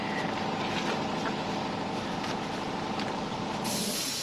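A motor running steadily with a constant hum, with a few faint clicks over it; the hum drops away about four seconds in and a short hiss rises near the end.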